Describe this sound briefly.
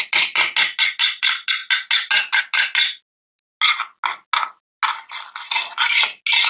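Small wire whisk stirring a thick, creamy dressing in a wooden bowl, scraping against the bowl.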